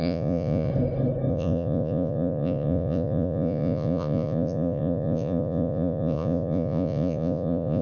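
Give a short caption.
A small motor running steadily.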